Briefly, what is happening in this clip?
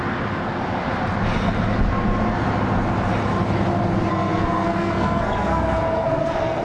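A man straining with sustained effort-groans and grunts while bending a steel wrench by hand.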